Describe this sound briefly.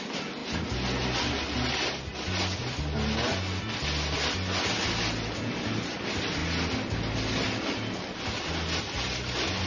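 Bubble wrap and plastic packaging rustling and crinkling as parts of a baby high chair are unwrapped by hand, with irregular crackles throughout.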